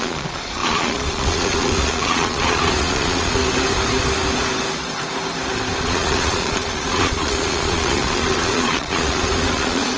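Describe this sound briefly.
Round-column mill-drill running.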